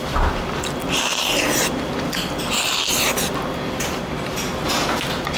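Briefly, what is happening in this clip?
Close-up eating sounds: chewing and mouth noises.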